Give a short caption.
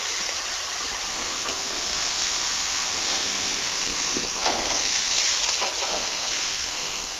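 Chicken pieces and sausages sizzling on a barbecue grill: a steady, loud hiss.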